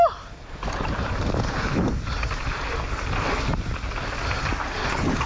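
Wind buffeting the microphone and a steady rumble from a mountain bike riding fast down a dirt trail. A short high yell rises and falls right at the start.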